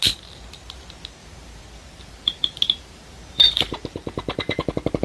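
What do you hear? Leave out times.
A torch lighter clicks several times.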